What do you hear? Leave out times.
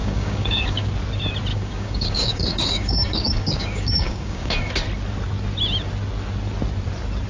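Birds chirping in short, scattered high calls.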